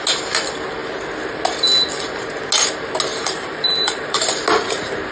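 Metal spoon clinking and scraping against a stainless steel pan while manchurian balls are stirred into their sauce. The knocks are irregular, about nine of them, and the loudest comes a little before the end.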